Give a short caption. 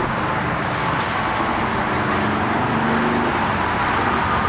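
Steady traffic noise from vehicles on a freeway.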